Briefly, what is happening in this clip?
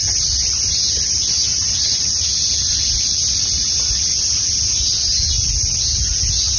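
Steady high-pitched drone of a summer insect chorus.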